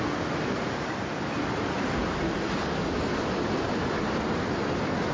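Surf breaking and washing up a sandy beach: a steady rush of waves from a waist-high typhoon swell.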